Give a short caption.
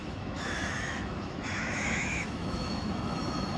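MÁV Bzmot diesel railcar approaching, its rumble growing louder.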